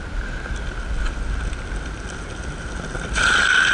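Longboard's urethane wheels sliding sideways across asphalt in a hands-down slide: a loud screeching hiss with a steady squeal through it. It starts suddenly about three seconds in, after only a faint rolling sound as the board approaches.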